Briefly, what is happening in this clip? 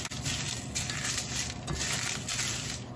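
Dry red chillies and dals frying in a little oil in a nonstick frying pan, sizzling, while a wooden spatula stirs and scrapes them with irregular light ticks and rustles.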